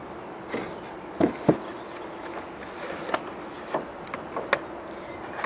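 Honeybees humming steadily over an opened beehive, with a dozen or so sharp clicks and knocks from hands handling the hive box, the loudest a pair about a second in.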